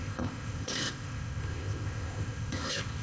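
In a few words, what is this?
spoon and wok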